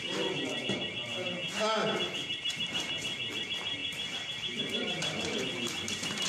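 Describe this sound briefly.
A steady high-pitched pulsing tone runs throughout, over murmured voices in the room.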